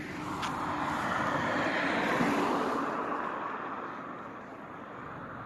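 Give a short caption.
A vehicle passing by.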